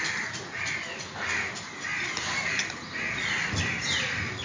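Crows cawing over and over, about two calls a second.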